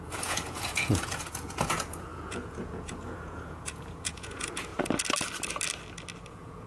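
Scattered light clicks and taps of handling, bunched about half a second in and again around four and a half to five and a half seconds in, over a faint steady hum.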